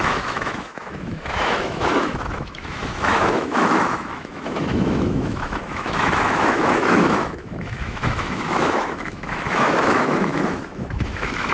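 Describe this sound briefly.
Skis scraping and carving over packed snow through a run of turns.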